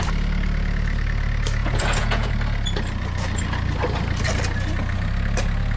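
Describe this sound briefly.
John Deere 50ZTS compact excavator's diesel engine running steadily, with frequent clanks and knocks from the machine working dirt.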